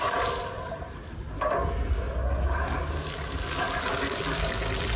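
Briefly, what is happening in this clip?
Water running and pouring out of a radiator as it is flushed through a copper pipe pushed inside, washing out built-up sludge.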